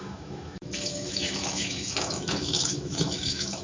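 A thin stream of water being poured into a kadai of cooking curry, a faint splashing trickle that starts about a second in.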